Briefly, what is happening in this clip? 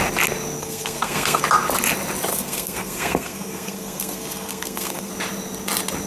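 Plastic cling wrap crinkling as it is pulled out and handled.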